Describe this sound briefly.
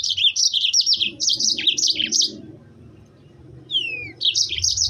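Yellow-fronted canary singing vigorously in long, fast rolling trills, phrase after phrase with short breaks.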